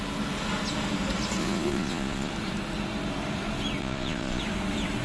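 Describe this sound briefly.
Birds chirping over a steady low hum.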